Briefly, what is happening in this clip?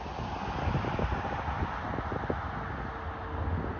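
Road traffic on a busy street, the tyre and engine noise of passing cars swelling as they come close, with wind buffeting the microphone.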